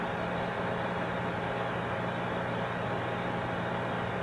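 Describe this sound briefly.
Steady whir and hum of a PC's cooling under rendering load: the Xilence LiQuRizer LQ120 all-in-one water cooler's 120 mm radiator fan and pump running at constant speed. Even rushing noise with a few steady tones.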